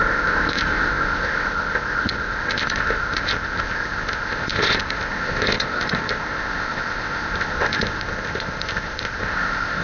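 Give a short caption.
Yamaha XT660 single-cylinder trail motorcycle riding over a loose, stony dirt track: a steady engine drone with frequent knocks and rattles as the bike jolts over stones and ruts.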